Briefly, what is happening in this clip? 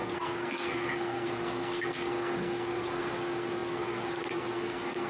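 Bathwater splashing and dripping in a bathtub as a wet puppy is washed by hand, with scattered small splashes and drips over a steady low hum.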